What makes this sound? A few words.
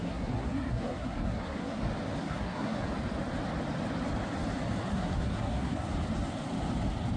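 waterfall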